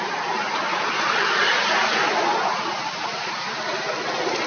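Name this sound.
engine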